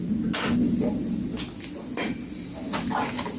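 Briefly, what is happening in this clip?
Light clicks and scrapes of a small sheet-metal patch being handled and fitted into a cut-out in a rusty car body panel.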